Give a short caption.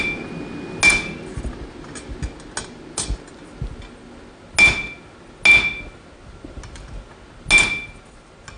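Hand hammer striking cold steel box-jaw tongs laid on an anvil, truing the tongs. Light taps come first.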